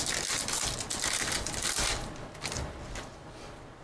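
Wrapper of a baseball card pack being torn open and crinkled by hand: a quick run of crackling tears for about the first two seconds, then fading to faint rustles as the cards come out.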